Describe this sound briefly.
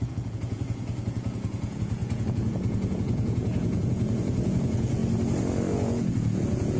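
Yamaha Sniper 150 FI's single-cylinder four-stroke engine running through a customized Edzpower aftermarket exhaust, heard close at the muffler tip. It is revved up and down several times.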